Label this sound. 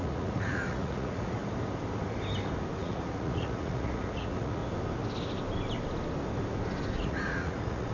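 airliner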